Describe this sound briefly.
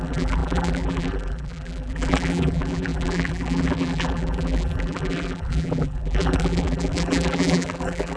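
Mountain bike riding fast down a dirt trail, heard from a camera on the rider or bike: wind buffeting the microphone and tyres rumbling over the dirt, with scattered knocks and rattles over bumps.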